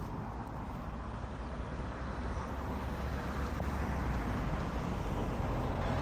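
Road traffic on a busy roundabout: cars driving past, with the low rumble of an approaching lorry building toward the end. A single sharp click about three and a half seconds in.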